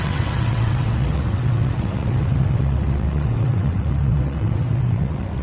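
Motorboat running at speed across open water: a steady low engine drone with rushing water noise over it.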